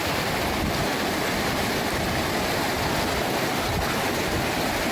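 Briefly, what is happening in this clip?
Clear mountain river rushing over boulders and through shallow riffles: a steady, even rush of water.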